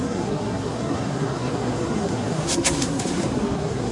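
Steady low rumble of wind buffeting a phone's microphone over churned-up ocean surf, with two short clicks about two and a half seconds in.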